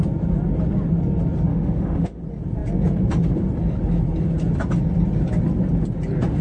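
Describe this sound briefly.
Steady low hum of an Airbus A320's engines and cabin as the airliner taxis after landing.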